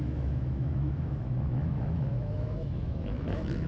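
Skid steer's engine running steadily, a low, even drone that holds its pitch throughout.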